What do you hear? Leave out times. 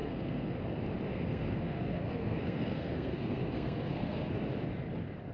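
Loud, steady rush of wind buffeting the microphone of a camera mounted on a hang glider in unpowered gliding flight, the airflow from the glider's airspeed.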